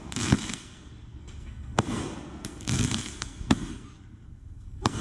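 Consumer aerial fireworks bursting: about five sharp bangs at uneven intervals, a second or so apart, some of them followed by a brief hissing crackle.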